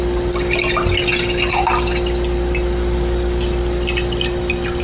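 Tropical passion-fruit drink poured from a bottle into a stemmed wine glass: faint trickling with small drips and splashes. There is no fizzing, because the drink is flat.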